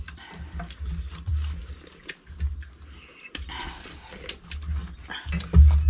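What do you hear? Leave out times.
Metal spoons and plates clinking and tapping at a shared meal, in many short, irregular clicks.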